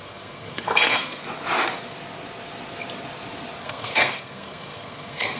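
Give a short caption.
Knife and fork clinking and knocking against a plate while a baked salmon steak is cut.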